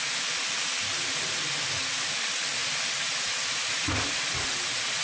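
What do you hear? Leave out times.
Breaded chicken tenders deep-frying in oil on medium-high heat in a stainless steel skillet: a steady sizzle.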